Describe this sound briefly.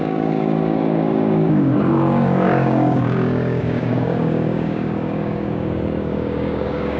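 Airbus A330-200's Rolls-Royce Trent 700 turbofans at takeoff thrust during the takeoff roll: a loud, steady jet engine noise with whining tones.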